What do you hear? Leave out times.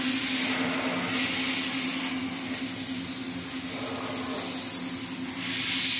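Makino A77 horizontal machining center running, with a steady machine hum and a high hiss that swells in several surges.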